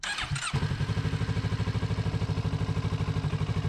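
Motorcycle engine started on the electric starter: a brief crank, then it catches within about half a second and settles into a steady, evenly pulsing idle.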